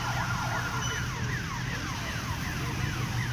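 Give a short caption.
Fire engine at a lorry fire: a steady high siren tone with fast repeating sweeps around it sounds over the low drone of a running engine.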